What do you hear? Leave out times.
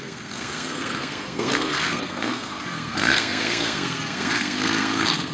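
Motocross dirt bike engines revving on a dirt track, pitch rising and falling with the throttle as the bikes accelerate and brake through corners and jumps.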